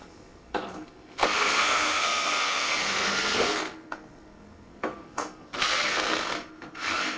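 Cordless drill driving a long bolt through a wooden futon arm into a metal stretcher rail: one long run of about two and a half seconds whose whine drops in pitch near its end, then several short stop-start bursts.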